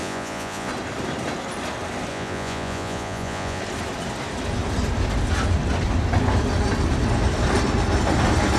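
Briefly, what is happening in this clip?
Freight cars rolling past, wheels clicking over rail joints.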